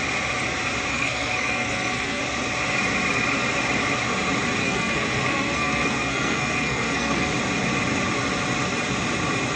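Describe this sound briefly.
Shopmaster Mill Turn running as a CNC lathe, turning 1-inch aluminum rod dry: the spindle runs with a steady high hiss from the cut.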